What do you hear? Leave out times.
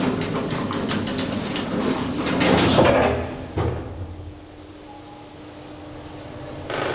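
Deve-Schindler D-series roped-hydraulic elevator.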